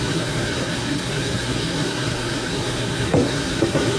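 Steady rushing noise of a stovetop tea kettle heating up close to the boil. A sharp knock about three seconds in, and a smaller one just after it, as the glass cayenne pepper shaker is set down on the counter.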